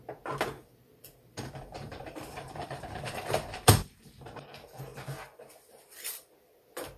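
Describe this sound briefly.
Cuttlebug hand-cranked die-cutting machine being cranked, the die and paper sandwich grinding through the rollers.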